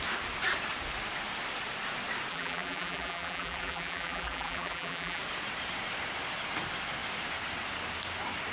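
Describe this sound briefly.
Steady rain falling, an even hiss.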